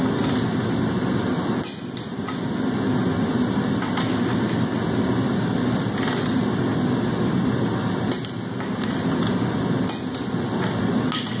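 Snap-on split-beam torque wrench giving several sharp clicks a few seconds apart as the main bearing cap bolts on a 7.3 Powerstroke block are pulled to torque. Each click is the wrench breaking at its set torque. A steady shop hum runs underneath.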